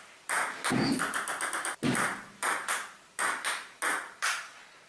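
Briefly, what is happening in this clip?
Table tennis rally.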